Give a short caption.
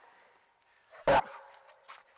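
American bulldog barking.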